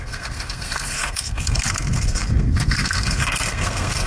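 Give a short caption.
Arrows rattling and clicking against each other and the bow as a handful is pulled from a quiver and gathered in the hand.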